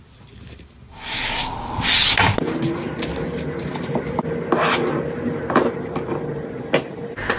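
Handling noises from a plastic and wire-mesh watch-parts cleaning basket. A rustling swell rises to a sharp click about two and a half seconds in, then scattered light clicks and taps follow over a faint steady hum.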